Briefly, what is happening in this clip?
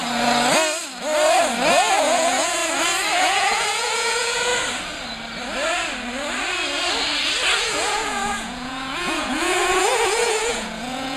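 Small nitro engines of two 1/8-scale RC buggies racing, their pitch rising and falling over and over as the throttle is worked through the corners and straights. The two engines often sound at once, their whines crossing each other.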